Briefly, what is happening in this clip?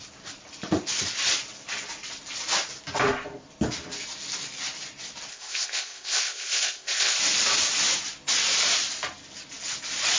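Clear plastic wrapping crinkling and rustling in uneven bursts as it is pulled off a soundbar.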